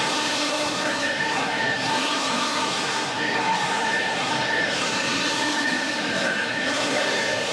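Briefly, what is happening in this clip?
CNC panel router at work on a wooden panel: a steady, loud machine noise of spindle whine in a few pitches over the hiss of dust extraction.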